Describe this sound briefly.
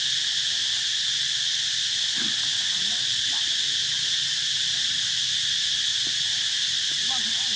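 Steady, unbroken high-pitched drone of an insect chorus calling.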